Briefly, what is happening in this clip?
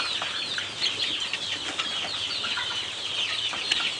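A flock of young joper chickens calling continuously.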